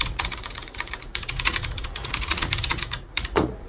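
Computer keyboard being typed on in quick, uneven runs of keystrokes, with a couple of brief pauses: a card hit being entered into a spreadsheet.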